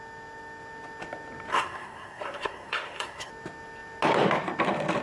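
Clear acrylic turbine parts and a felt pen being handled on a workbench: a few light clicks and taps, then a busier clatter of knocks and scrapes about four seconds in. A steady mains hum runs underneath.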